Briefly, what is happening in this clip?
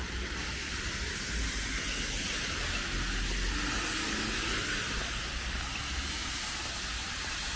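Wet city street: road traffic with tyres hissing on wet asphalt and rain falling.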